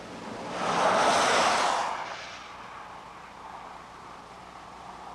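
A vehicle passing by on the highway, its noise swelling about a second in and fading away again within about two seconds.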